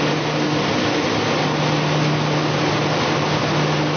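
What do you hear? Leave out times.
Loud, steady machinery noise: an even rushing sound over a constant low hum that never pauses.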